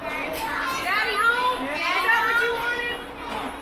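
Indistinct overlapping chatter of children's and adults' voices, with no clear words.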